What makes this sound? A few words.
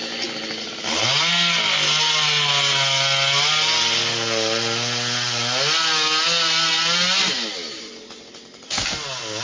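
chainsaw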